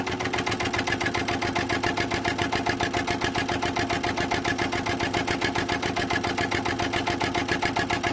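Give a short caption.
Petter AVA1 single-cylinder air-cooled diesel stationary engine running steadily with an even beat.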